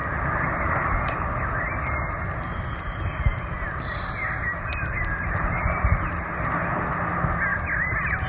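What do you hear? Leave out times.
Birds calling again and again over the steady rush of a rocky stream.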